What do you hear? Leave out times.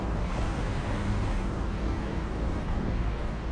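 A car being driven: a steady rumble of road and engine noise, with the engine notes of surrounding traffic drifting up and down.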